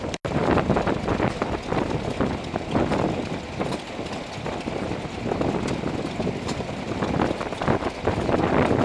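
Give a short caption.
Vintage single-cylinder stationary engines running with a steady beat of knocks, each driving a water pump. First a green vertical engine belt-drives a plunger pump.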